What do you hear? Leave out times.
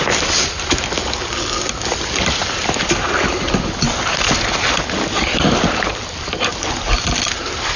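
Footsteps through dry leaf litter, brush and dry grass, with leaves and twigs rustling against clothing and scattered sharp cracks of snapping twigs underfoot.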